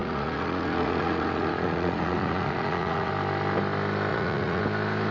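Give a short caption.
Yamaha Majesty 250 scooter under way with heavy wind noise on the microphone over the engine.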